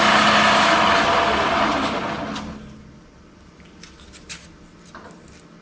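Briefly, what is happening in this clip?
A strip of 50-grit sandpaper hissing against a white oak spindle turning on a Shopsmith lathe, over the machine's steady hum.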